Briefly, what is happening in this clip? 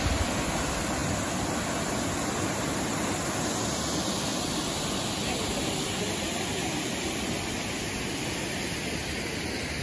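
Aguasabon Falls: the steady, even rush of water pouring into the rock gorge.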